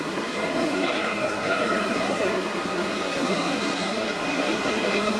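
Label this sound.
tram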